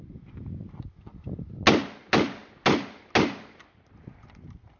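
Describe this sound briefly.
Semi-automatic box-magazine shotgun firing.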